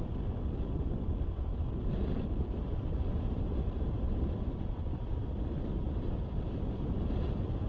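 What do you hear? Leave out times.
Wind rushing over the onboard camera microphone of an FPV radio-controlled plane gliding with its motor at zero throttle.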